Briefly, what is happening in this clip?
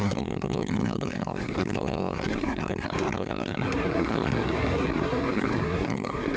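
Toyota Land Cruiser driving on a gravel dirt road, heard from inside the cab: a steady low rumble of engine and tyre noise.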